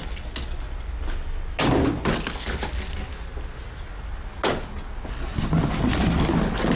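Hands rummaging through a cardboard box of old cables and odds and ends: rustling and clattering, with two sharp knocks about one and a half and four seconds in.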